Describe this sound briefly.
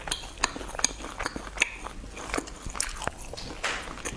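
Close-miked mouth sounds of someone eating dessert: biting and chewing with many small, irregular clicks and wet smacks.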